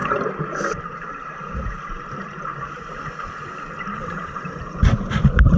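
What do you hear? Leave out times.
Scuba breathing heard underwater.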